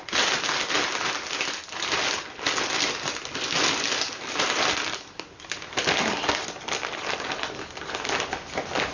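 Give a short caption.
Plastic postal mailer bag crinkling and rustling as it is handled and folded, with packing tape pulled off its roll and pressed on, giving a few sharp rasps among the crinkling.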